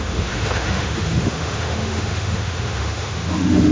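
Water in an artificial geyser pool churning and settling after a burst, a steady rushing noise with a low rumble. Near the end a louder, deeper sound sets in.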